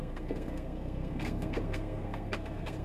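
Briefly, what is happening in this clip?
Camper van engine running steadily, heard from inside the vehicle, with scattered light clicks and rattles.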